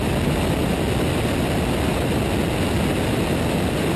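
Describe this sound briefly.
Ferrari F12berlinetta V12 running at speed, largely buried under a steady rush of wind and road noise on a camera mounted outside the car on its front wing.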